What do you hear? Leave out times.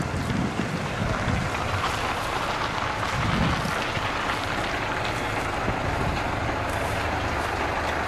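A bus engine running close by, a steady rumble.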